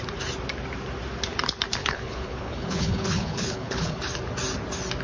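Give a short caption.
Aerosol spray can of black truck bed liner coating hissing as it is sprayed.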